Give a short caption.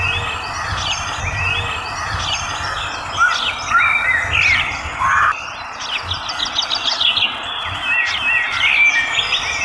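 Several birds chirping and trilling over a steady outdoor background hiss.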